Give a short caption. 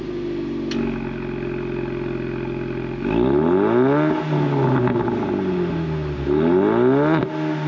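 2019 Ford Mustang EcoBoost's 2.3-litre turbocharged four-cylinder heard at its active-valve quad exhaust in normal mode.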